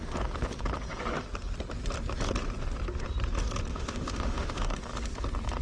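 Electric mountain bike clattering and rattling over rough ground on a fast descent, including the drive-unit rattle that the Fazua 60 motor makes downhill. A steady low rumble of wind on the microphone runs underneath.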